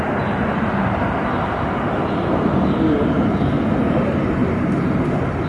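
Steady low rumble of distant engine noise, swelling slightly about halfway through.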